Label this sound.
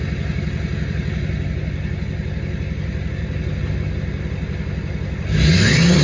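diesel engine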